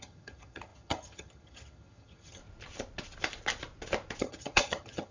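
A deck of tarot cards being shuffled by hand: soft clicks and slaps of card on card, sparse at first, then quicker and louder from about halfway through.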